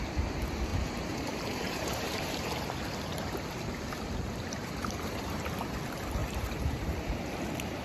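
Steady wash of shallow seawater and gentle surf over a rocky reef flat, with a few faint ticks.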